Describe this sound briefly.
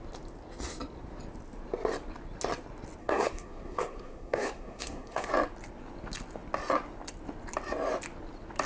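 Close-miked chewing of fried rice, with many short wet smacks and clicks. A fork and a wooden spoon clink and scrape against a serving tray as rice is scooped up.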